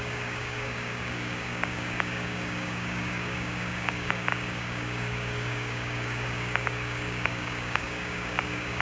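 Open Apollo 15 air-to-ground radio channel with a steady hum and hiss. Scattered sharp clicks come at irregular intervals, more of them in the second half.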